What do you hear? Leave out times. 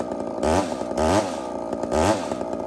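Large two-stroke chainsaw with a long bar, boring lengthwise into a big square timber. The engine revs up and down in repeated bursts.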